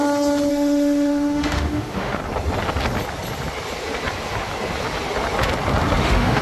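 Indian Railways electric locomotive horn held as one long steady tone that cuts off about one and a half seconds in, followed by the express train rushing past with its wheels clattering over the rail joints.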